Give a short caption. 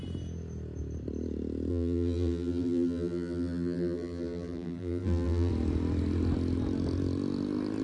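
Motorcycle engine heard from the pillion seat, accelerating.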